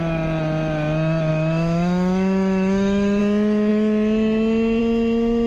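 Go-Ped scooter's small two-stroke engine running under way. Its pitch sags slightly about a second in, then climbs steadily as the scooter picks up speed.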